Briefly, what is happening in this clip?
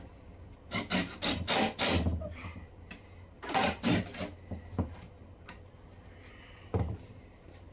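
Wooden knocks and rubbing as a wooden cabinet is gripped and shifted on a workbench.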